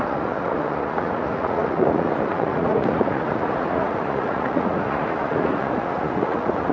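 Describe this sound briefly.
High wind buffeting the microphone, a steady rushing noise.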